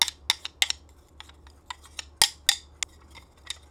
Sound effects > Objects / House appliances
CREAHmn-Blue Snowball Microphone, CU Skeleton, Bones Rattling, Movement Nicholas Judy TDC
Skeleton bones rattling and movement.
Blue-brand, Blue-Snowball, bones, foley, movement, rattle, skeleton